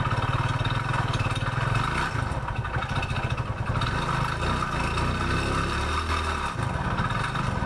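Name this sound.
motorcycle engine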